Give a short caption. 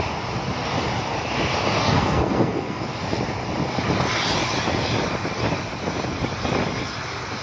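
Mi-17 military helicopter running on the ground, its twin turboshaft engines and turning rotor making a steady, loud whine-and-rush of noise.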